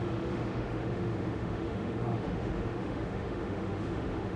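Steady low mechanical hum with a faint drone, unchanging throughout.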